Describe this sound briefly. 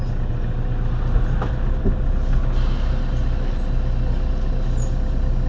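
Mercedes-Benz Citaro city bus engine idling steadily while the bus stands at a stop.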